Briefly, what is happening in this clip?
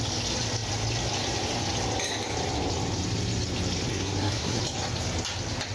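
Chopped garlic and onion sizzling in hot oil in a steel wok, a steady frying hiss over a low hum.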